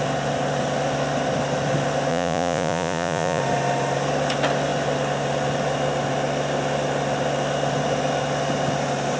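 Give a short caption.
Kubota compact tractor's diesel engine running steadily as it works its backhoe.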